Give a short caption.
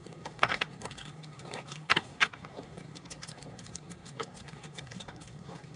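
Someone eating noodles: scattered short chewing and mouth sounds over a steady low hum.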